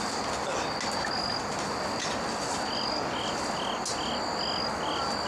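Insects chirping in the evening: a steady high trill, joined about halfway through by a lower chirp repeating about twice a second. A few light, sharp knocks stand out over it.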